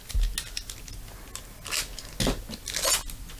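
A trading card pack wrapper being torn open and crinkled. There are a few short rips and crackles, mostly in the second half, the loudest about two seconds in.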